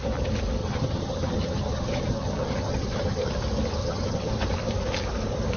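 Steady insect drone in summer woods, with scattered light crunches of footsteps and dog paws on a leaf-strewn dirt trail.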